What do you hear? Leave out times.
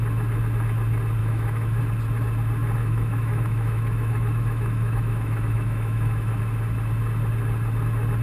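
International Harvester tractor's engine running steadily while pulling a plow through the field, heard from inside the cab as a constant low drone.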